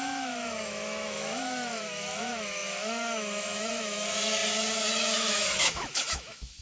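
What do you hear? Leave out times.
Small FPV racing quadcopter's brushless motors whining, the pitch swooping up and down with each throttle punch during freestyle flying.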